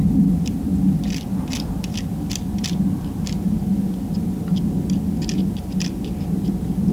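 A small hand tool scraping and picking packed snow out of garden-railway track at a switch, in short, irregular crunchy scrapes over a steady low hum.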